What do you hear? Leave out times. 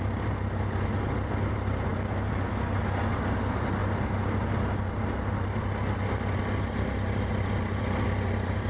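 Motorcycle engine idling steadily at a standstill amid city traffic.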